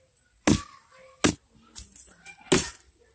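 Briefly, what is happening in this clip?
Hafted stone axe chopping into a thin sapling trunk.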